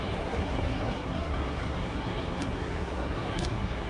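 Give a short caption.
Airbus A320 jet engines at taxi idle, heard at a distance as a steady low rumble with a faint whine, with a few light ticks scattered through it.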